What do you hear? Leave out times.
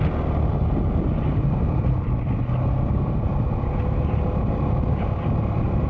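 Yamaha X-Max 250 scooter's single-cylinder four-stroke engine running steadily while cruising, heard from the rider's seat.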